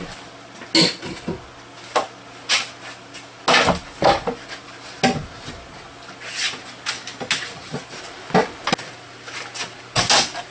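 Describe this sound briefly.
Wooden boards knocking and clattering as they are set down and leaned against a wooden wall.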